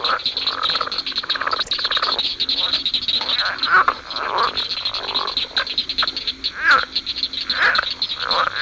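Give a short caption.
Mating chorus of many southern leopard frogs (Rana utricularia).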